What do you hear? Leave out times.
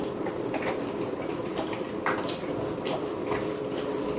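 Saint Bernard licking ice cream from a small hand-held cup: faint, irregular wet lapping and smacking clicks over a steady background hum.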